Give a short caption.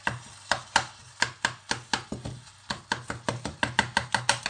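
Wooden spoon stirring chopped apricots and sugar in a hot pot, with a soft sizzle.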